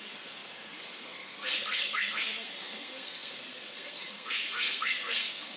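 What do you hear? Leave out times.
Shallow stream running steadily over rocks.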